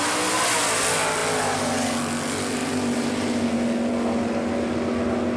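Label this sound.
drag car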